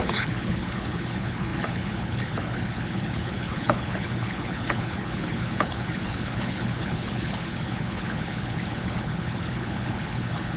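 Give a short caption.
Whole shell-on shrimp sizzling and bubbling in sauce in a nonstick pan, with a plastic spatula clicking and scraping against the pan now and then, over a steady low hum.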